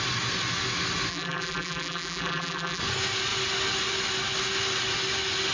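Medium Lego Power Functions motor and its gear train whirring steadily as they spin the main rotor of a Lego Technic helicopter model. The whir gets a little louder about three seconds in.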